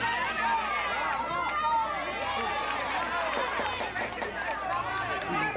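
Many voices shouting and calling out over one another without pause: spectators at a youth football match.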